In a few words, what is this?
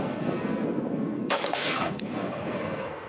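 rifle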